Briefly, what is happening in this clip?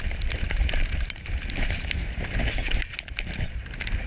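Specialized Demo 7 downhill mountain bike riding fast down a wet, muddy gravel trail: constant wind rumble on the microphone, tyre hiss, and frequent clicks and rattles from stones and the bike.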